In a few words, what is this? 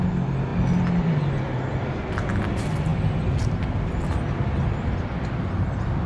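vehicle engine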